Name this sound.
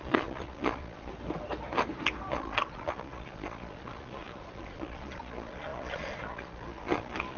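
chewing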